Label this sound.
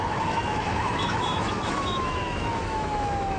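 police siren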